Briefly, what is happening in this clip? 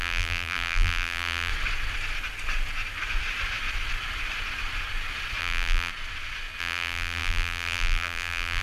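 Mountain bike descending a dirt forest trail, heard through a helmet-mounted camera: wind rumble on the microphone with tyre roll and rattles from the bike, rising and falling unevenly with the ride.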